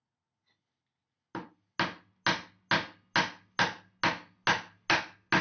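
Mallet striking the handle of a chisel, chopping a mortise in wood. Starting about one and a half seconds in, one light tap is followed by ten sharp, even blows, about two a second.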